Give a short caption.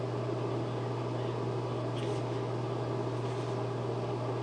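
Steady low mechanical hum, like a small fan motor running, with an even background hiss and no change in level.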